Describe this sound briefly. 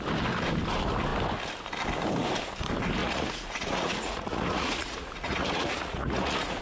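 Wind buffeting the microphone of a skier moving downhill, mixed with the rush and scrape of skis on snow that swells and fades with each turn.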